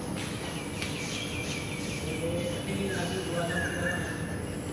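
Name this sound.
outdoor ambience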